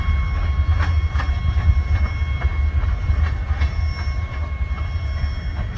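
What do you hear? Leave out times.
Freight train rolling slowly past at close range.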